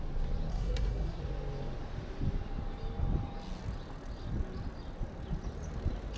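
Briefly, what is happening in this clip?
Ride noise from an e-bike moving through city traffic.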